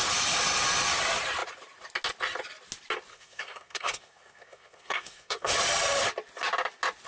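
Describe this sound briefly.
Plywood jig parts being handled and fitted together: scattered wooden clicks and knocks.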